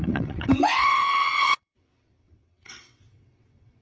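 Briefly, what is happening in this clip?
Wet mud squelching and splattering.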